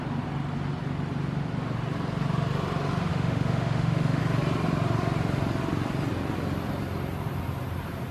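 A motor vehicle's engine hum, growing louder through the middle and fading away again as it passes.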